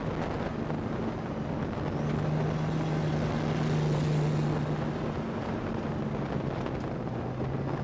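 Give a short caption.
GMC Syclone's turbocharged 4.3-litre V6 heard from inside the cab at track speed.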